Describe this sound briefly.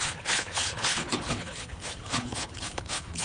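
Dogs panting hard through open mouths.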